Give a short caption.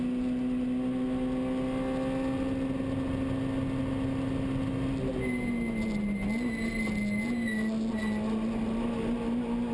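Citroën C2 R2 rally car's engine heard from inside the cockpit, running hard at a nearly steady high pitch under full load.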